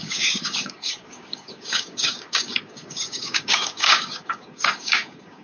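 Sheets of paper rustling in a series of short, crisp strokes as pages are handled, the loudest about four seconds in.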